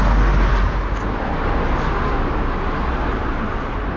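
Street traffic noise, loudest in about the first second and then steady, over a constant low rumble.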